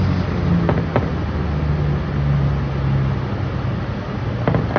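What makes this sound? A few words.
knife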